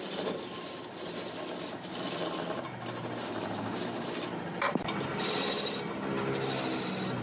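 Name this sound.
wood scraping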